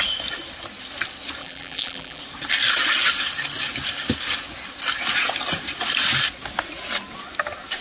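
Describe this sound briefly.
Tomato vines and leaves rustling in several short bursts, with scattered sharp clicks and light knocks as tomatoes are picked or cut from the stems and dropped into a woven bamboo basket.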